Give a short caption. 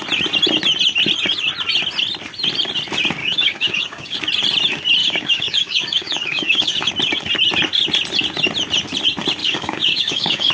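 A brood of young chicks peeping without pause as they feed, many high, short cheeps overlapping into a steady chatter.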